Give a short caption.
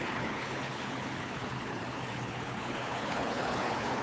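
Road traffic at a city intersection: cars and a bus passing, their engine and tyre noise swelling and fading several times.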